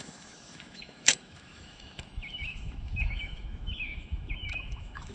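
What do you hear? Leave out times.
Three sharp clicks from a spinning rod and reel being handled.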